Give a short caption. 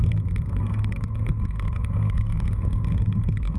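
Steady, loud low rumble of wind buffeting and gravel-road vibration picked up by a camera mounted on a road bike riding on a dirt road.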